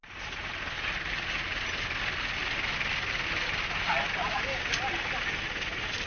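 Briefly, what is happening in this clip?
Busy outdoor hubbub of a crowd around cattle, with a few faint voices.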